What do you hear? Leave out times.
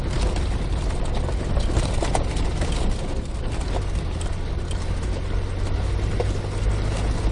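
Land Rover 4x4 driving up a rough, stony dirt track, heard from inside the cabin: a steady low engine drone with scattered small knocks and rattles from the bumpy ground.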